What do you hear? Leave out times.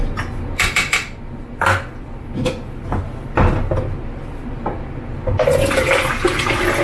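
A few sharp clicks and knocks from a plastic film-developing tank being handled.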